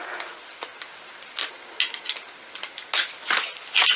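Scattered sharp clicks and light knocks of hard objects being picked up and handled, bunched together in the last second or so.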